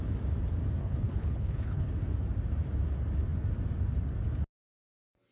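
Loud, steady low rumble of a moving car heard from inside the cabin, with faint quick high clicks over it. It cuts off abruptly about four and a half seconds in, leaving only a faint low hum.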